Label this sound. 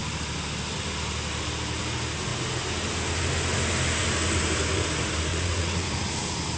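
bus engine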